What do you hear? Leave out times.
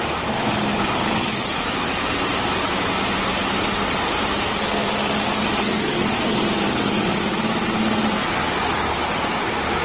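Pneumatic jackhammer hammering continuously as it breaks up road asphalt, over the steady running of the air compressor's engine.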